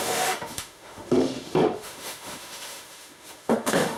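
Plastic wrap crinkling and cardboard rustling as a glass cookware lid is unwrapped, with two sharp knocks about one and a half seconds in and another near the end.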